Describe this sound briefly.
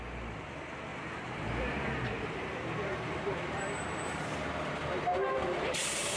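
Fire trucks rolling past in a parade, their engines running under steady crowd and street noise.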